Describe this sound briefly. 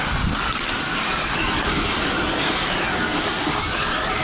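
Radio-controlled model cars running, their motors whining up and down in pitch, with a few sharp clicks.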